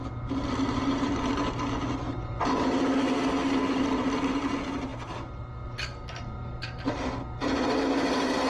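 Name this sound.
wood lathe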